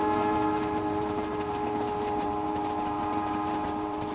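A train horn sounding one long, steady multi-tone chord over the noise of the moving train, slowly fading.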